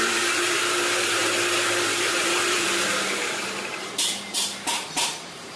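Cylinder boring machine running with a steady hissing noise while boring a motorcycle cylinder, winding down about three seconds in. Near the end come five sharp metallic clicks, about three a second.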